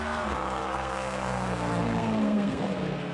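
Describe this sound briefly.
NASCAR Next Gen Chevrolet Camaro ZL1's naturally aspirated pushrod V8 running hard past the track, its pitch climbing and dropping several times as the revs rise and fall through the gears.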